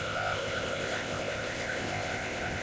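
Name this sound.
truck engine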